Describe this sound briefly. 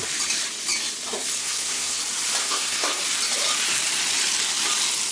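Food sizzling in a hot wok while it is stir-fried, with a metal spatula scraping and clattering against the pan.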